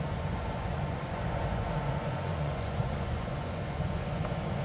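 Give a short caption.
Diesel switcher locomotives of a slow slab train approaching and passing; the engine rumble grows steadily louder.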